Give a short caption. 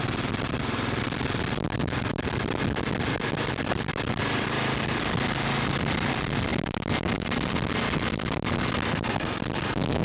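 Motorcycle engine running at steady road speed while riding, under a dense rushing hiss.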